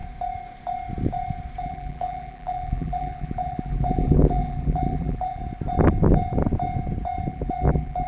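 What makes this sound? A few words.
crossing alarm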